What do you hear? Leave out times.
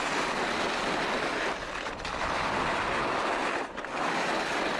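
Head WorldCup Rebels i.Speed alpine skis carving turns down a firm snow piste, their edges scraping the snow in a loud, continuous rush.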